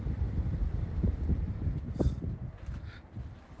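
Outdoor unit of an Alpha E-Tec hybrid heat pump running at full output: a low, steady rumble from its fan and compressor that eases slightly near the end.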